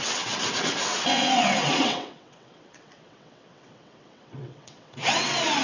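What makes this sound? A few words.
sanding block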